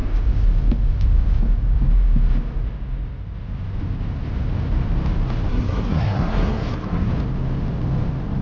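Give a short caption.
Road noise from a bike-mounted camera: passing traffic and a steady low wind rumble on the microphone while riding downhill.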